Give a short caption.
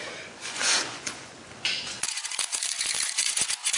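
Ratchet wrench clicking in quick runs, with metal clinks of the socket and extension, as a spark plug is worked loose from a lawn tractor's engine.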